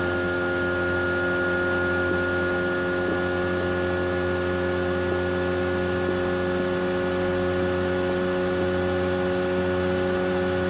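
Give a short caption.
Steady electrical hum with several fixed tones over a faint hiss.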